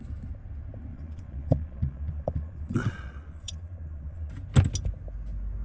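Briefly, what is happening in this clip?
Metal tools clinking and knocking against a plumbing fitting as it is tightened to stop a water leak.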